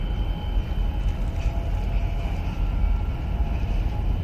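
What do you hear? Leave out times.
Steady low rumble of engines across the harbour from the container ship, its tug and the port.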